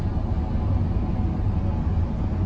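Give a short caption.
Steady jet airliner cabin noise.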